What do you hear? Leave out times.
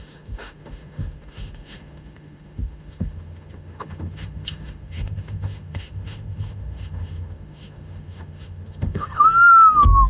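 Knife slicing through a salami chub, faint scraping and clicking.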